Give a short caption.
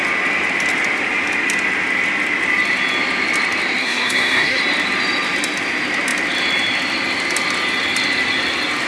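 Sound-equipped model train running on a shelf layout: a steady rolling rumble from the locomotives' onboard sound and the wheels on the track, with a constant high whine.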